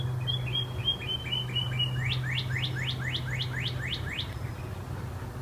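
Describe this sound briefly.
A songbird sings one phrase.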